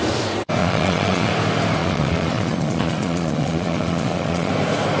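Steady outdoor background noise, an even rushing wash with a faint low hum, broken by a momentary dropout just under half a second in.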